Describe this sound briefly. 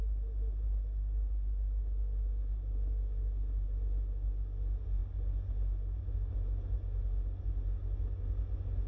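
Ford Escort Mexico cruising at road speed, heard from a bonnet-mounted camera: a steady low rumble of wind buffeting the microphone together with engine and road noise.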